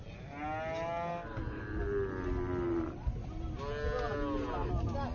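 Cattle mooing: two long calls, the first about half a second in with a held middle, the second just after it.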